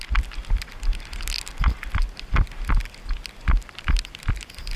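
Footsteps knocking on a wet wooden boardwalk, about two a second and uneven, over a light patter of rain.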